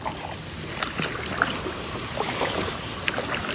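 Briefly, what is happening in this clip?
Kayak paddling: paddle strokes splashing in the water, with many small irregular splashes and clicks.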